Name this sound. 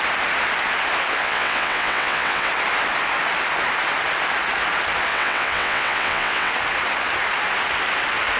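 audience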